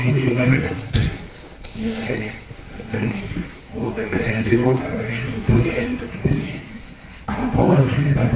Ground floor of the museum's library, French photographer Antoine DAgata lectures, Museum curator to ask questions and share, Binaural recordings, Sony PCM D50 + Soundman OKM II
Taipei City, Taiwan, 2 November, 15:32